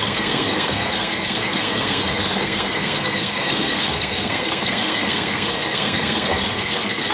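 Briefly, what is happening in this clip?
A metal lathe is cutting a turning metal workpiece with a steady scraping hiss and a faint high whine.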